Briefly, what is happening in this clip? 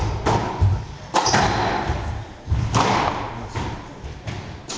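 Squash rally.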